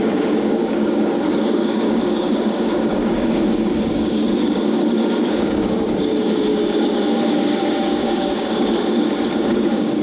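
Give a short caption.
Razor Crazy Cart electric drift kart driving, its motor whine slowly rising and falling in pitch with speed over a steady, loud, noisy rumble.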